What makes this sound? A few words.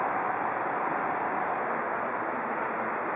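ambient noise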